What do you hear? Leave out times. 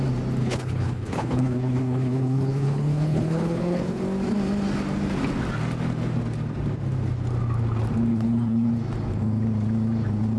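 Car engine heard from inside the cabin during an autocross run.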